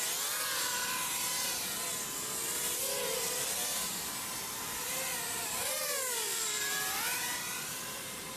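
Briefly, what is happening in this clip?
Micro FPV quadcopter's brushless motors (DYS 1104 4000kv with Gemfan 3025 three-inch props) whining in flight, the pitch rising and falling with the throttle.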